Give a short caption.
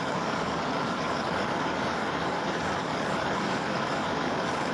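Honda CB1100RS air-cooled inline-four engine running at a steady cruise, mixed with constant wind and road noise at speed. No change in engine speed.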